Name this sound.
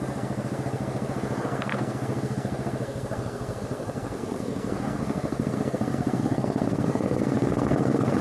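motorcycle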